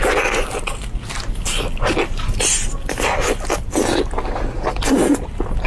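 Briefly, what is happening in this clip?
Close-up eating sounds: a person biting and tearing braised meat off a leg bone and chewing it, with many irregular wet clicks and crackles.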